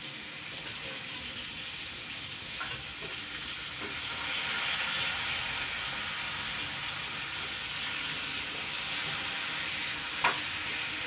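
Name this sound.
frying pork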